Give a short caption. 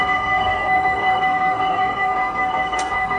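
Railway level-crossing warning bell ringing steadily for an approaching train.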